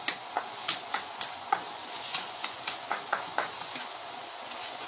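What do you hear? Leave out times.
Eggs sizzling in a hot non-stick frying pan while a wooden spatula scrapes and taps against the pan many times, scrambling them.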